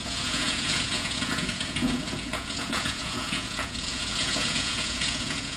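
Eggs frying with a steady sizzle in a hot pan as they are flipped, with a spatula clicking and scraping against the pan several times.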